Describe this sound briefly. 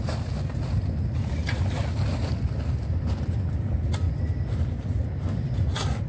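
Steady low wind rumble on the microphone, with about half a dozen short scrapes and rustles spread out as compost is scooped into a sack.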